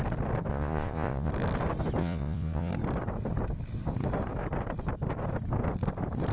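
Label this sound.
dirt bike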